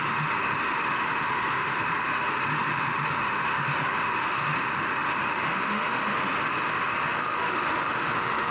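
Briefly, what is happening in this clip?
Milling machine running with an end mill taking a light side cut, about five thousandths, along a 1018 steel block: a steady, unbroken machining sound.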